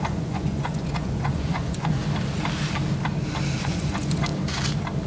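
Clock ticking steadily and quickly, about four to five ticks a second, over a low steady hum.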